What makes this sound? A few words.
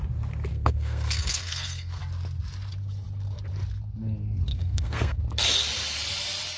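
cut-off tool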